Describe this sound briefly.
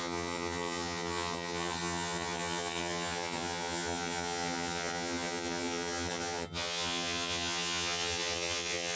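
Water of a small rocky waterfall rushing and splashing.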